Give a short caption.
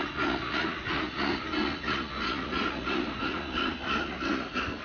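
F-scale model steam locomotive and its train running on the garden railroad track.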